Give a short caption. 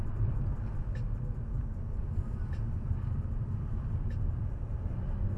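BMW F30 328i's N20 turbocharged four-cylinder engine and tyre noise heard from inside the cabin as the car is driven hard through bends.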